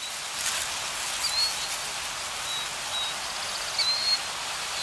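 Nature ambience: a steady soft hiss with several short, high bird chirps.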